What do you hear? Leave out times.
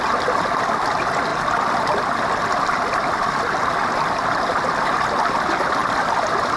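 Small creek water spilling over a low rock ledge into a shallow pool: a steady, even splashing and trickling.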